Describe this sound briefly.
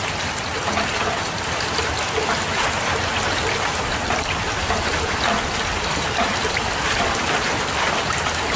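Soft, steady rain falling, with scattered close drips and patters.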